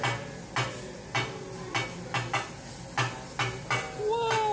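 Metal hibachi cooking utensils clanking sharply against the steel teppanyaki griddle, about ten knocks at an uneven pace, over a low sizzle. About three and a half seconds in, a voice calls out with a falling cry.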